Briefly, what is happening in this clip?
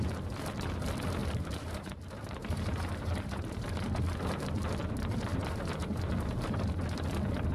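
Heavy rain drumming on a car's roof and windscreen, with a continuous low rumble underneath.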